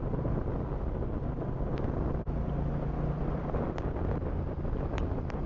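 Wind rushing over the microphone over the steady running of a 2021 Honda Rebel 1100 DCT's parallel-twin engine at cruising speed. Several sharp crackles and a brief dropout about two seconds in come from the dual vlog mic setup, which the rider suspects is the mic or the GoPro not liking the splitter.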